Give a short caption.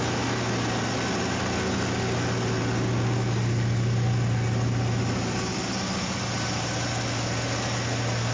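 GM 5.7 L V8 engine of a Baldor natural-gas generator set running steadily at constant speed, with an even hum.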